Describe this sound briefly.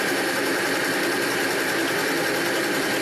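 Drill press boring a 1 3/4-inch Forstner bit into oak while a shop vac runs alongside, its hose sucking up the shavings: a steady mix of motor hum and vacuum rush.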